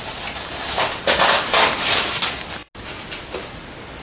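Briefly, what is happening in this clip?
Paper rustling and crinkling in irregular bursts as a rabbit noses, tugs and drags a crumpled sheet of paper across a tile floor.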